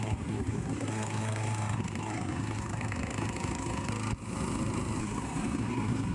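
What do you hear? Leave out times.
Petrol-engine inflator fan running steadily at full speed, blowing cold air into a hot-air balloon envelope during cold inflation.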